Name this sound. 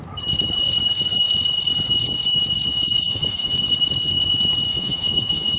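tone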